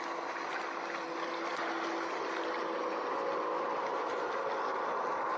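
Small motorboat's engine droning as it runs past, growing gradually louder, over a steady noisy wash of water and wind.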